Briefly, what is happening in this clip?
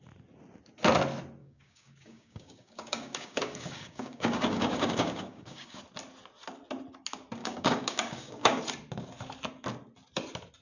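Hands handling a clear plastic clamshell tray of cookies and taking the cookies out: the plastic crackles and clicks, with knocks on the table, in stop-start bursts.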